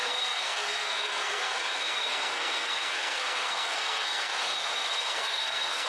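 Cromoman 70 web offset printing press running in production: a loud, steady machine rush with a thin, constant high-pitched whine.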